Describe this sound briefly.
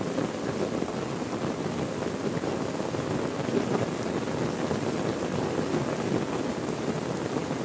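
Heavy rain falling, a steady, even rush with no breaks.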